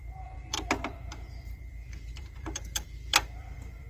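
A few sharp metal knocks in two short groups, the loudest near the end: a tool striking a stuck winch motor to free it. A low steady rumble runs underneath.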